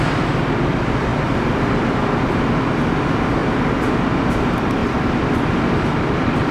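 Steady machinery drone of the car ferry Esan 2000 inside its enclosed car deck: a dense, even rushing noise with a low hum underneath. A few faint ticks come midway.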